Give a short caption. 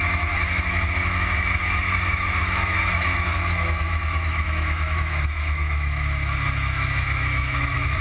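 Motorcycle engine running at speed on a track, heard from a camera mounted on the bike, mixed with steady wind rush.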